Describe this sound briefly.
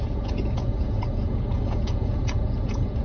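Chewing a ranch-dipped bite of Papa John's Papadia flatbread.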